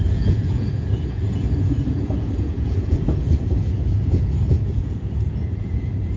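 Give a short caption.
Trenitalia regional passenger train of nB coaches, led by a control car, pulling into a station: a steady rumble of wheels on the rails with repeated clicks over the rail joints. High-pitched squealing from the wheels and brakes comes and goes as it slows.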